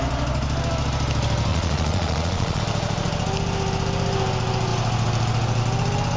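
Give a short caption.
Toro Dingo compact tracked utility loader's engine running steadily, with whining tones that rise and fall in pitch as the bucket arm and tracks are worked.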